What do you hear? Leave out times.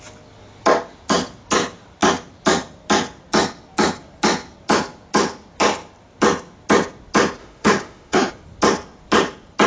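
Hammer driving nails into wooden boards.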